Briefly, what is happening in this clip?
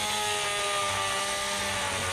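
Corded oscillating multi-tool cutting through an OSB subfloor.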